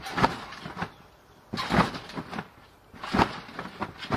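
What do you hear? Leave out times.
Trampoline bouncing.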